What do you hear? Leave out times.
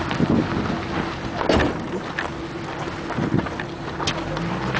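Wind buffeting the camera microphone in irregular gusts and thumps, with a faint steady hum underneath.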